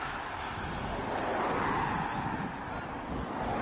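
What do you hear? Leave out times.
Road-race traffic passing close to the roadside: a steady rush of bicycle tyres and vehicle noise with wind on the microphone.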